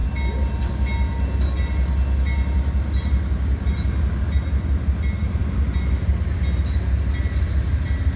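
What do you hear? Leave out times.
Amtrak Silver Star passenger train pulling out, led by its diesel locomotive.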